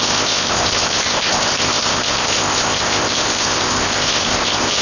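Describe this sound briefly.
Steady rain falling: an even hiss thick with many small, separate drop hits.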